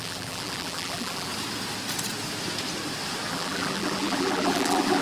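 Outdoor ambience: a steady background hiss around a quiet seated crowd, with faint murmuring among the guests rising in the last second or so.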